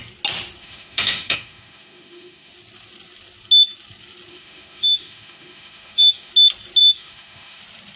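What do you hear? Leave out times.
Steel spoon stirring and scraping crumbly curdled-milk curds in a stainless steel pan on an electric hob, with many quick clinks of metal on metal.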